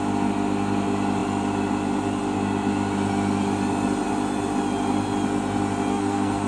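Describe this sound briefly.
Arçelik 5083 front-loading washing machine spinning its drum in an intermediate spin.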